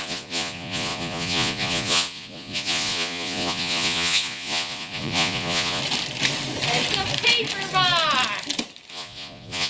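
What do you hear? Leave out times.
Wrapping paper tearing and tissue paper crinkling as a gift box is unwrapped.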